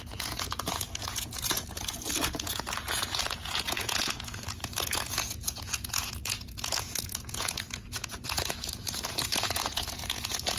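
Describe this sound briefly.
Crinkling and tearing of a Pokémon TCG booster pack's foil wrapper as it is worked out of its cardboard blister card and torn open by hand.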